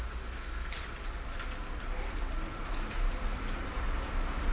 Corso Roma, Serra De Conti AN, Italia - the stroller and the truck
Ambience of the street, a stroller coming form distance and a truck passing very noisy and loud.
(Binaural: Dpa4060 into Shure FP24 into Sony PCM-D100)